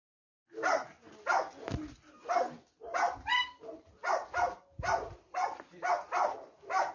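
Small dog, a French bulldog, barking repeatedly at about two barks a second, starting about half a second in.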